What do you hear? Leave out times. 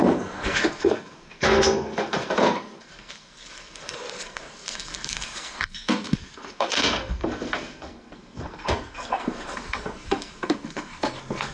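Knocks, thuds and clatter of equipment being carried and set down around a kitchen sink.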